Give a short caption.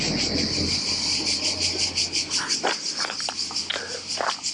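Cicadas singing: a high, rapidly pulsing buzz that carries on steadily, with a few sharp clicks scattered over it.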